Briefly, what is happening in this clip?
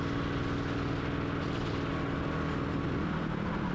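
Go-kart engine running hard, its pitch rising and falling as the throttle is worked.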